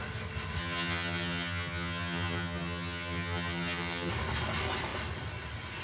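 Model railway trains running on a miniature layout's track: a steady low rumble with a hiss over it, easing slightly near the end.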